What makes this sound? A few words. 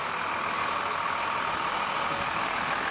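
vehicle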